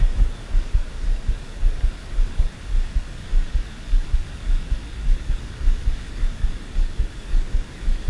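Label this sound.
microphone noise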